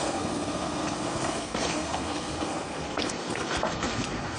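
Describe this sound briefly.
Mountain bikes rolling along a dirt forest track: a steady rumble of tyres on the ground.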